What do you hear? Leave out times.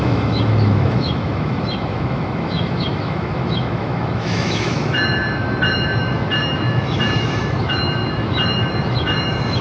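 NJ Transit bi-level commuter train, pushed by an ALP-46 electric locomotive, pulling out of the station: a steady rumble as the coaches roll slowly past.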